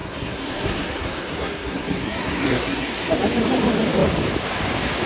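Small waves breaking and washing up onto the sand at the shoreline, swelling louder around the middle, with wind buffeting the microphone.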